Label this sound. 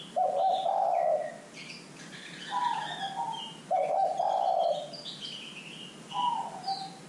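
dove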